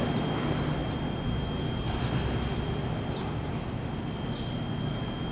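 Low, steady rumble of idling engines and city street traffic, with a thin steady high whine and a few short faint chirps.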